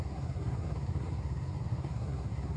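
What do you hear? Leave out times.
Jodel D195 light aircraft's propeller engine heard from inside the cockpit, a steady low drone on final approach to the runway.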